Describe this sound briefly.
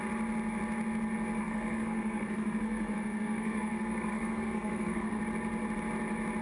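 Tow boat's engine running steadily at speed, with a constant rush of wake spray and wind noise over it.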